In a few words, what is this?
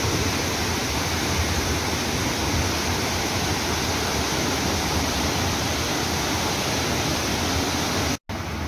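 waterfall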